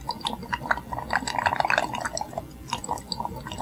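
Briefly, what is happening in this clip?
Exhaled breath blown through a glass tube into lime water in a glass flask, bubbling and gurgling in repeated bursts of small pops, one burst per breath.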